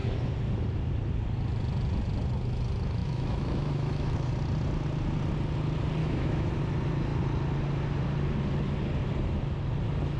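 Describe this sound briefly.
Motorcycle engine running at a steady speed while riding: a steady low hum under a broad rush of road noise.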